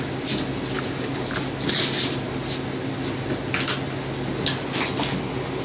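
Ferrets scampering and tussling over a shiny fabric sheet, making irregular rustles and crinkles that are loudest about two seconds in, over a steady low hum.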